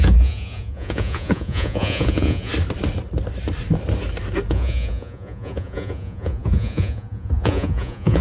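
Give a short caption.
Irregular clicks, knocks and scrapes of plastic being handled: a cabin air filter slid into its housing behind the glove box, and the housing cover clipped back on.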